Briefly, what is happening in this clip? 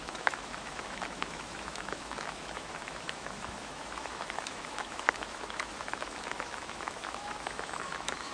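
Rain pattering: many sharp, irregular drop ticks over a steady hiss.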